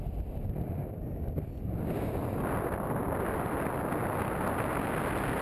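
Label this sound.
wind noise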